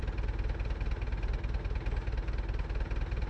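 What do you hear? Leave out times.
Universal U650 tractor's four-cylinder diesel engine idling steadily, an even, unchanging low rhythmic clatter.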